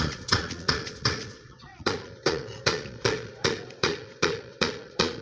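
A hammer striking at a steady rhythm, about two and a half sharp blows a second, on rebar-work at a construction site.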